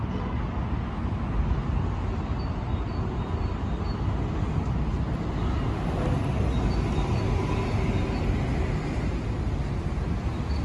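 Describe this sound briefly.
City traffic noise: a steady hum of passing cars.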